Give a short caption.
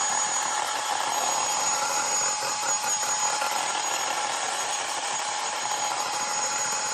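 Electric hand mixer running steadily, its beaters whipping coffee and a little water in a glass container until it turns thick and frothy like frosting. The motor gives a continuous, even whine.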